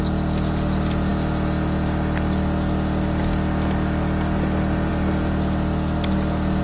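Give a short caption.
Small engine on a bowfishing boat running steadily at constant speed, an even hum, with a few faint clicks over it.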